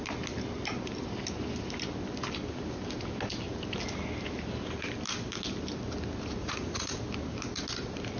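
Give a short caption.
Close-up eating sounds: chewing, with irregular sharp cracks and clicks as crab legs and shells are broken open and picked at.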